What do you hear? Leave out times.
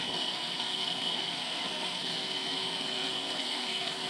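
Band sawmill running steadily, its blade cutting through a large log, with a high-pitched hiss over a steady machine hum.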